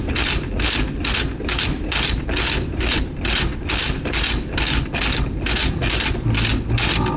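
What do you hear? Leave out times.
A fluted cutter cuts into a steel tool post block.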